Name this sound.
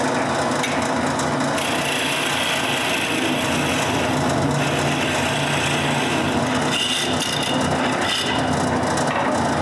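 wood lathe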